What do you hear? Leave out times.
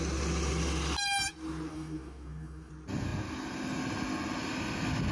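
Tata 2518 tipper truck's diesel engine running as the truck drives past and over a dirt track, with tyre and road noise. The sound changes abruptly several times where separate clips are joined.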